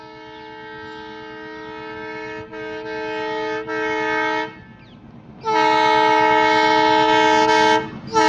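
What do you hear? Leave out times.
WDM-3A diesel locomotive's horn sounding in long blasts as the train approaches, growing louder.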